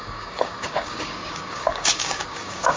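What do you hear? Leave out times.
Irregular crisp clicks and snaps of a knife cutting tough outer leaves away from the stem end of a raw artichoke, over a faint steady hum.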